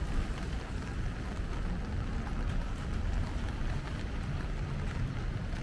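Steady rain falling, with many small drop ticks over a constant hiss and a low rumble underneath.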